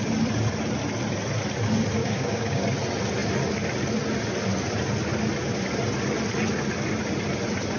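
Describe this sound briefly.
Wet soybean peeling machine running steadily, a continuous mechanical sound with an even high hiss over it.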